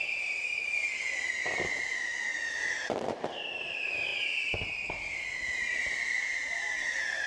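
Fireworks display: several sharp bangs of shells bursting. A loud high tone slides down in pitch twice, each slide about three and a half seconds long.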